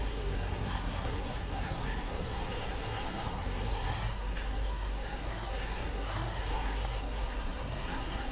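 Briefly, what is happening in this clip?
Steady low rumble of a 2003 Gillig Phantom transit bus driving, heard from inside the passenger cabin.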